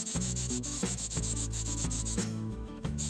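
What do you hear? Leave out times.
Sanding on the parts of a vintage toy crane being restored, over a steady low hum, chopped into short clips that start and stop abruptly.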